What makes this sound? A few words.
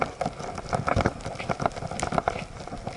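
harness camera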